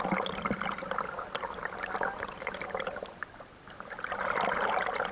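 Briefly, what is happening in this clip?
Fast, muddy floodwater of a swollen river rushing and splashing close to the microphone, coming and going in swells.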